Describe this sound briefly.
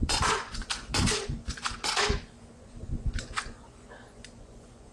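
Airsoft guns firing.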